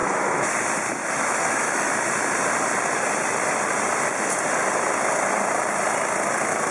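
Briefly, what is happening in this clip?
High-pressure water jets from a rotating undercarriage cleaner spraying the underside of a wheeled construction vehicle: a loud, steady hiss and splatter, with an engine hum running beneath it.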